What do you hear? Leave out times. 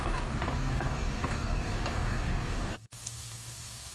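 Diced potato and carrot sizzling in hot oil with sautéed onion in a wok, with scattered light clicks.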